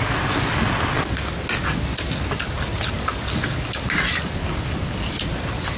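A handful of sharp, separate clicks of a metal spoon knocking against a stainless steel serving plate.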